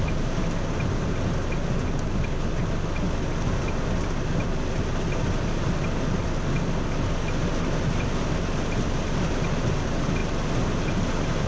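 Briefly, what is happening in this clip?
Heavy rain falling on a car, heard from inside the cabin: a steady hiss with a low rumble underneath.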